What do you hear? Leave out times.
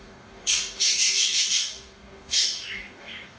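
Budgerigar chirping.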